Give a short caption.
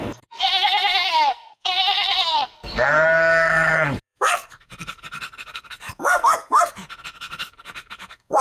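Animal calls.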